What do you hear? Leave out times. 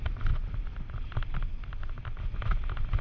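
Santa Cruz Nomad full-suspension mountain bike descending rough dirt singletrack at speed: wind rumble on the helmet-mounted camera's microphone, with tyres on loose dirt and a steady clatter of knocks and rattles as the bike hits bumps.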